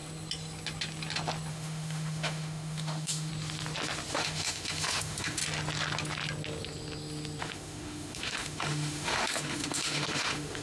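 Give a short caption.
Metal clips and buckles of a dog's cart harness clicking and jingling irregularly as the harness is fastened by hand, over a steady low hum.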